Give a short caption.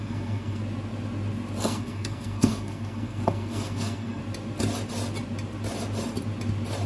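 Steel cleaver knocking and tapping on a wooden cutting board as red chilies are sliced and their seeds scraped out. The knocks come irregularly and are mostly light.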